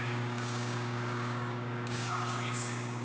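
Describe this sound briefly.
Steady low electrical hum with faint, indistinct voices over it.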